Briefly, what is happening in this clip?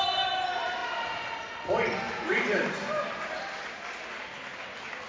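A volleyball rally echoing in a large gymnasium.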